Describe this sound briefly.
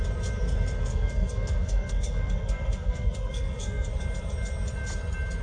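Local freight train moving slowly in reverse past a grade crossing: a steady low rumble.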